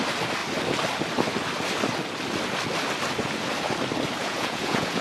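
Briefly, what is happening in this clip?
Water rushing and splashing along the hull of a Lancer 25 sailboat moving under sail, with wind buffeting the microphone. A steady, uneven wash of noise with no engine.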